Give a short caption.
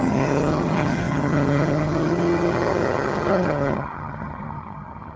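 A high-performance car engine accelerating hard.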